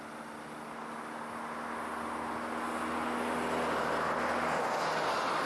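A vehicle approaching, growing steadily louder to a peak about four and a half seconds in, with a steady hum that stops at about the same time.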